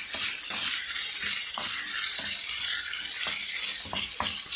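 Chicken pieces with sliced garlic sizzling in hot oil in a nonstick frying pan while being browned, stirred with a wooden spoon that scrapes and taps against the pan.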